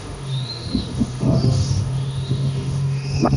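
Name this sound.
truck engine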